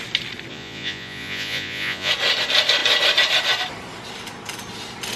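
Spatula stirring oiled pumpkin seeds across a metal baking sheet: a rough scraping rub with a few light clicks, densest from about two seconds in to four seconds in.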